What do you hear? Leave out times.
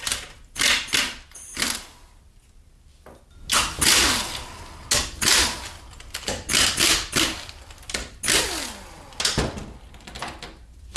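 Pneumatic air ratchet running in short bursts as it spins out a transmission oil pan's 13 mm bolts one after another, with short pauses between them.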